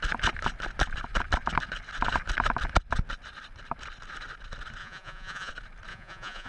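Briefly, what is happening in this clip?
Mountain bike rattling over a rough, dusty dirt trail at speed: a continuous dense run of small knocks and clatter from the bike, with louder jolts now and then.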